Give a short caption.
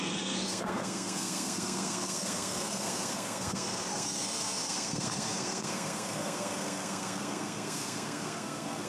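Automatic car wash heard from inside the car: water spraying and running down the side window with a steady rushing noise.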